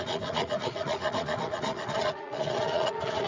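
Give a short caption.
Hand file rasping back and forth on a cast epoxy-resin mouse-pad blank, shaping its edge.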